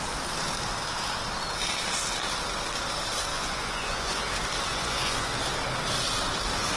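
Chicken skewers sizzling over hot charcoal: a steady hiss with a few short crackles and pops from the coals.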